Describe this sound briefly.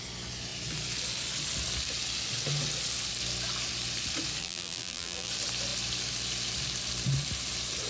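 Chicken pieces sizzling steadily in a black iron wok over a wood fire. A metal spatula stirs and scrapes them.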